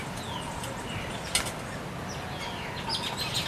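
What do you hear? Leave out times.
Small songbirds, chichiguaos and Madame Sagá (village weavers), chirping and chattering over one another in bursts that come and go.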